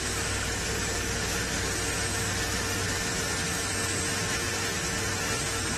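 Steady background hiss with a low hum underneath and a faint high tone that fades in and out about every second and a half; no distinct events.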